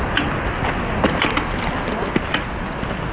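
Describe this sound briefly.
Walking on a dirt coastal track.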